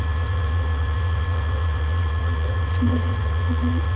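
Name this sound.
electrical hum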